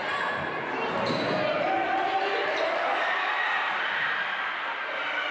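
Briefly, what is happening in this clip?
A basketball bouncing on a hardwood gym floor during live play, under a steady din of crowd and player voices echoing through a large gym.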